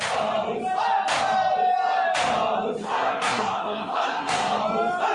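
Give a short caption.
A large crowd of men doing matam.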